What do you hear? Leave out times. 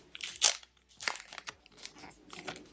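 Crinkling and crackling of a paper photo-card packet handled by hand.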